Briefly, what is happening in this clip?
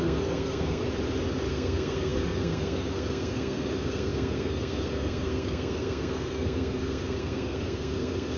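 Kubota combine harvester running steadily as it harvests rice, its engine and machinery giving a continuous drone with a level hum.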